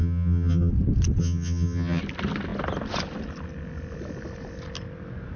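Wind buffeting the microphone in a loud, low rumble that eases off about two seconds in. Then comes a short rising whoosh ending in a sharp click, with a few faint clicks after.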